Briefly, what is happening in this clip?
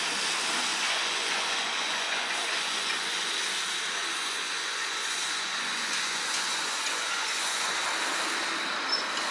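Komatsu PC240 hydraulic excavator running steadily under work, its diesel engine and hydraulics making an even mechanical noise.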